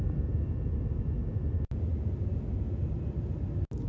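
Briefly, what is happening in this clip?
Jet airliner cabin noise at a window seat: a loud, steady low rumble of engines and rushing air.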